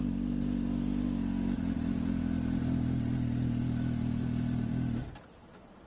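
2015 Suzuki GSX-S750's inline-four engine running at low revs as the motorcycle creeps forward, its note shifting slightly about one and a half seconds in. The engine sound drops away abruptly near the end.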